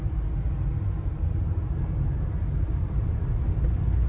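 Steady low rumble of a moving car heard from inside the cabin: engine and tyre noise while driving on a paved road.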